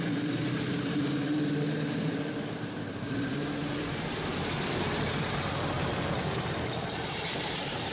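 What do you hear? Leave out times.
1968 Chevrolet Camaro SS V8 running through its dual exhaust, idling steadily.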